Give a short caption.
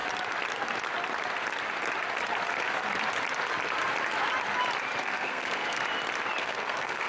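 Large audience applauding steadily, with a few brief calls from the crowd rising above the clapping.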